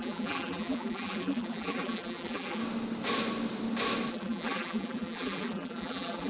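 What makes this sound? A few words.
metal knocking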